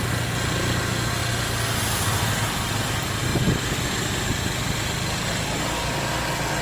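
A vehicle's engine running steadily while under way, with a continuous low hum mixed with wind and road noise.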